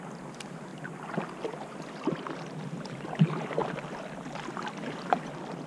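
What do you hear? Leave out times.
Seawater lapping and splashing against a sea kayak's hull and paddle.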